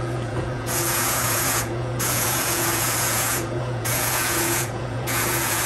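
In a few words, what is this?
burnishing brush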